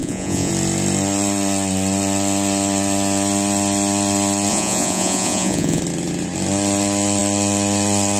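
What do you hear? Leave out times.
Small engine of a power tool running, its pitch rising and falling several times as it is throttled.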